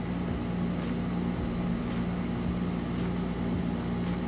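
Steady low machine hum with a faint hiss, even throughout.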